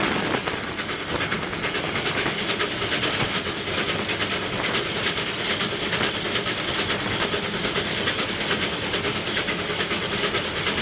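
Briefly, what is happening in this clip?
Steam locomotive running under way, heard from its own footplate: a steady, loud din of exhaust, steam and running gear on the rails.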